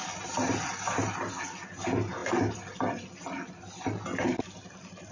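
A black slotted spatula scraping and stirring in a pan, about two strokes a second, as curd is mixed into a frying masala gravy, over a steady sizzle. The strokes get quieter near the end.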